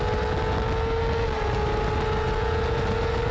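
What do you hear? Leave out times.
Yamaha R6 sport bike's inline-four engine pulling at highway speed over heavy wind noise, its pitch climbing slowly.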